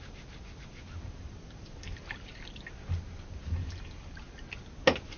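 Water splashing and dripping as hands squeeze and rub soap into a wool bonnet submerged in a stainless steel bowl, with a few soft thumps and one sharp knock near the end.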